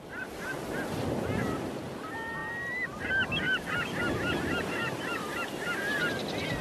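Waterbirds calling in short cries, coming in quick runs around the middle, over a steady rush of wind and water at the shoreline.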